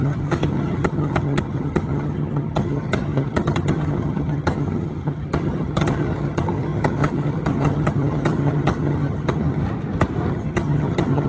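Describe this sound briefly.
Aerial fireworks going off in a rapid barrage.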